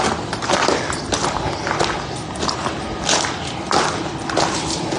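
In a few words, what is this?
footsteps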